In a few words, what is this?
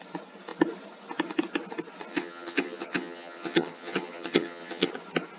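stylus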